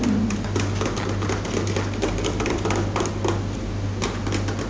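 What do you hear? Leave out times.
Fingers scratching and tapping on a woven wicker lampshade: irregular dry clicks and scrapes, over a steady low hum.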